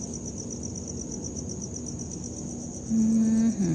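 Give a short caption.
Crickets chirping in a steady, fast, even trill.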